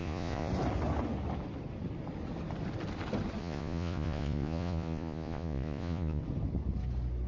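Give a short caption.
Toyota Land Cruiser's 4.7-litre V8 running at low speed as the SUV crawls through snow, tyres rolling and crunching over the snow, with wind buffeting the microphone.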